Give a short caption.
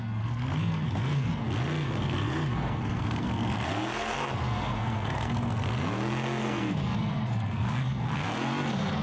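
Mega truck engine revving hard over and over, its pitch swinging up and falling back in repeated swells as the truck tears around the dirt.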